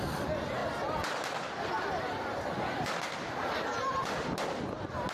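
Firecrackers going off in a burning New Year's effigy: about seven sharp cracks at irregular intervals, some in quick pairs, over the crackle of the fire and the chatter of voices.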